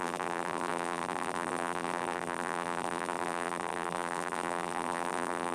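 Steady, even background noise with a faint constant high-pitched whine, unchanging throughout.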